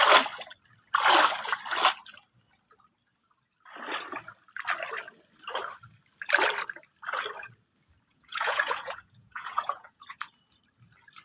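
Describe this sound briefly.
Hands sloshing and splashing in shallow, muddy ditch water while feeling along the bottom and bank for fish.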